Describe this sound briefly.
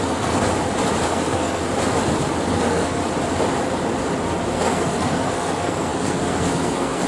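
Heavy rain on a moving van together with the hiss of tyres on the flooded road, heard inside the cabin as a steady rushing noise.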